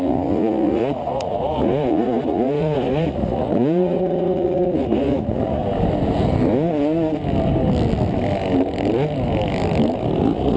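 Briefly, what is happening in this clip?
Motocross dirt bike engine heard from a camera on the bike, revving hard and dropping off again and again as the rider accelerates, shifts and rolls off through turns.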